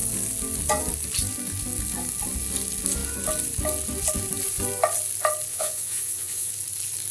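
Tofu cubes sizzling in oil in a hot cast iron pan as they sear, with a steady hiss. Short clicks of metal tongs against the pan come every second or so as the cubes are turned over.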